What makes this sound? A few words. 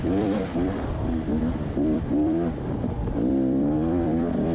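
dirt bike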